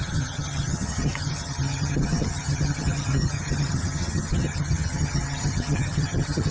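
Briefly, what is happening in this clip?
Small battery-powered handheld misting fan running, its airflow buffeting the microphone as a steady low rumble.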